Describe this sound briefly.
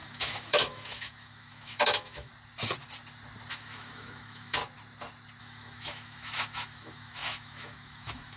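Scattered handling clicks and knocks as hands press and shift a styrofoam insulation block.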